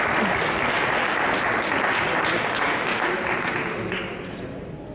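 Audience applauding, with hands clapping close by, fading away near the end.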